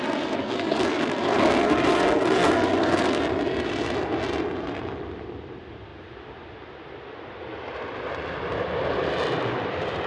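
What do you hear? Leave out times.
Belgian Air Force F-16 Fighting Falcon's F100 turbofan engine passing overhead.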